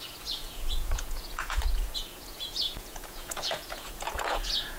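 Thin clear plastic clamshell packaging clicking and crackling faintly in a few short bursts as its top half is handled and lifted off, with birds chirping faintly in the background.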